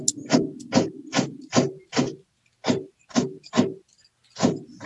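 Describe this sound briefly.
Pen drawing on paper, close to the microphone.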